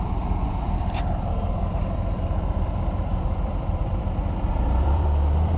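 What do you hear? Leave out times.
A vintage Chevrolet pickup's 350 V8 with automatic transmission.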